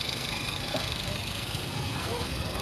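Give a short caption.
Steady street noise: a low, even mechanical rumble, with faint voices in the background.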